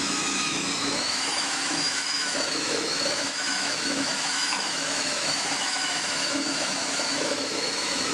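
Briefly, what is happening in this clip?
A few knocks and clatter.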